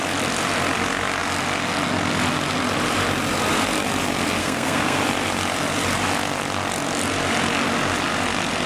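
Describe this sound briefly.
A field of quarter midget race cars with small 160 cc single-cylinder engines running at racing speed around a small oval, making a steady, continuous buzzing drone.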